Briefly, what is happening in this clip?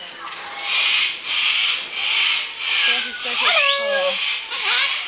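A flock of sulphur-crested cockatoos screeching.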